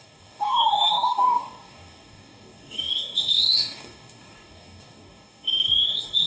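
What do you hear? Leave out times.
Zebra dove (perkutut) cooing.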